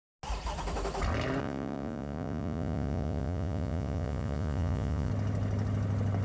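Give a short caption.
Race truck engine starting.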